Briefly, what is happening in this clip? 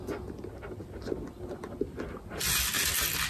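Handling noise of hands working with a cork bag and small metal rivet parts on a cutting mat.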